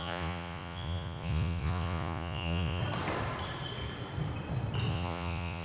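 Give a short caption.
Badminton play echoing in a large sports hall: sharp racket hits on shuttlecocks at irregular intervals, mixed with short high squeaks of shoes on the wooden court floor.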